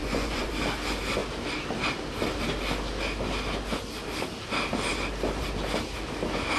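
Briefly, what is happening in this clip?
Footsteps walking on a hard floor along an enclosed pedestrian tunnel, a run of short scuffs and taps over a steady low hum.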